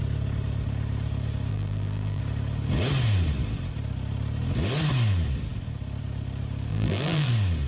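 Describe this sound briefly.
Kawasaki Z900RS inline-four engine breathing through a Yoshimura hand-bent one-piece exhaust, idling steadily.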